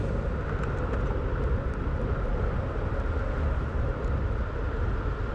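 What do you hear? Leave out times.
Street noise heard from a bicycle riding through city traffic: a loud, steady low rumble with motor vehicles in the background and scattered sharp clicks and knocks.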